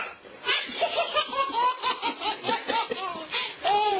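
A person laughing hard in quick, repeated high-pitched bursts, about four a second, starting about a second in.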